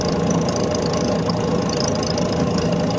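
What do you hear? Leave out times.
Snowblower engine running steadily under load as it throws snow, a continuous hum.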